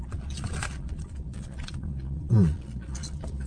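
Close-up eating sounds: chewing and small clicks of plastic forks and takeout containers over a low steady hum. About two seconds in, a short hummed "mm" that falls in pitch is the loudest sound.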